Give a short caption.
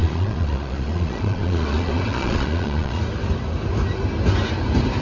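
Norfolk Southern freight train's coal gondola cars rolling past close by: a steady, loud rumble of steel wheels on rail with clattering from the trucks and couplers.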